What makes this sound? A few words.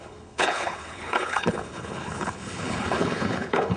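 snowskate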